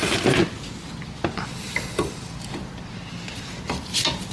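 Metal knocks and clicks of a brake caliper and its hardware being handled and fitted back over new pads: two sharp knocks at the start, a few light clicks, then more knocks about four seconds in.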